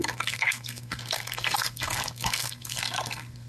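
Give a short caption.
Hands squishing, pressing and stretching green slime, giving irregular wet clicks, pops and crackles that come in clusters with quieter gaps between them. A steady low hum runs underneath.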